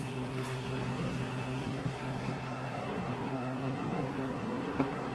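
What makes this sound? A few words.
machinery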